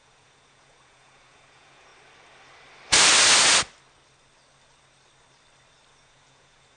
Bursts of steam from a pipe at the back of the mill. Walking Holme